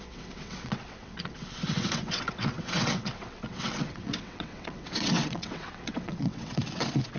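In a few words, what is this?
wood cutting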